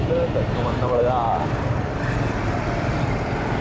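Small single-cylinder engine of a TVS two-wheeler running steadily while riding, with road and wind noise. Faint voices come through around a second in.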